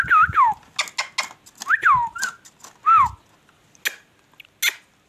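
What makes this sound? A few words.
parrot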